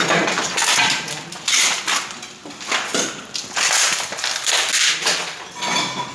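Footsteps crunching over debris on a hard floor, roughly one step a second.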